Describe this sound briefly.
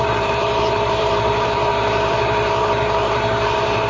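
Steady blower whir of soldering rework heating equipment, such as a board preheater and hot-air blower, heating a logic board to desolder its small components. A few constant whining tones sit over a low hum.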